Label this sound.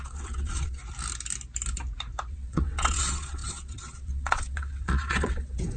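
tape runner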